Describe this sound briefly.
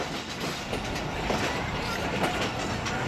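Passenger coach wheels and bogie clattering over rail joints and switches as the train crosses from track to track, with irregular sharp clanks over a steady rumble.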